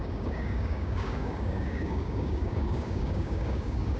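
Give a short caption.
Class 313 electric multiple unit pulling into a station platform, its low rumble growing steadily louder as it comes closer.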